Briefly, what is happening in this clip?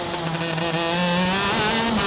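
Onboard sound of a racing superkart's two-stroke engine at racing speed.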